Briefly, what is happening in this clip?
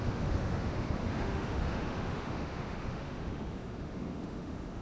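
Surf breaking on a shingle beach.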